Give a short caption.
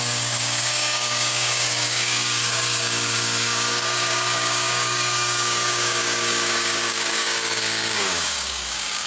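Small engine of a walk-behind power screed running steadily at constant speed as the screed is drawn across wet concrete.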